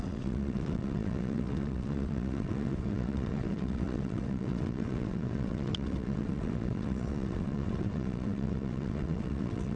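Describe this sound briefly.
Steady low rumbling noise with a few faint clicks; no duck quacks stand out.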